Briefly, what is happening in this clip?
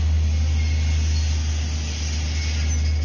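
Steady low engine rumble from heavy machinery and vehicles at an earthworks site.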